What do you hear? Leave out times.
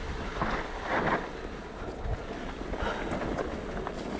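Mountain bike rolling fast down dirt singletrack: tyres crunching and the bike's chain and frame rattling over the bumps, with wind rumbling on the microphone.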